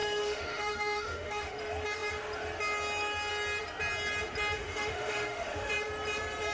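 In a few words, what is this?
vehicle horn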